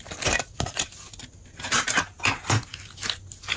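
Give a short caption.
Glossy slime being kneaded and stretched by hand.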